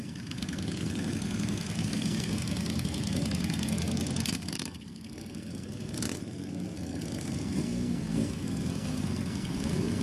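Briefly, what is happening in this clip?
A stream of motorcycles riding past one after another at low speed, their engines running and revving, a continuous blend of exhaust notes that swells and fades as each bike goes by. A handful of short sharp cracks stand out along the way.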